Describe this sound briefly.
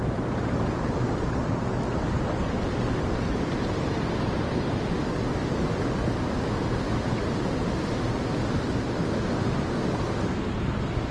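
River riffle rushing steadily over rocks.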